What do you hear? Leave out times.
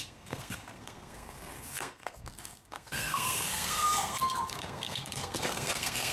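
Snap-off utility knife slicing through packing-tape-covered foam, a scratchy cutting sound with many small clicks.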